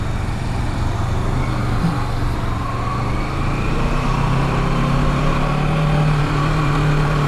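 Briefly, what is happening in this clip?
Motorcycle engine running under way. Its pitch rises as it picks up speed, holds steady.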